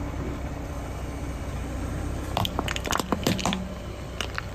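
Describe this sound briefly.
A car tyre rolling onto plastic toothpaste tubes and crushing them.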